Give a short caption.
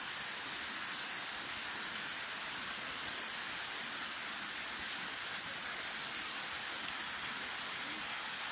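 Small waterfall cascading over rocks in a stream's headwater gully: a steady, unbroken rush of falling water.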